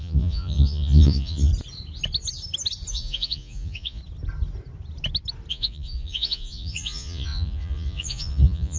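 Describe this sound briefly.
European goldfinch singing: a long run of quick twittering and chirping notes.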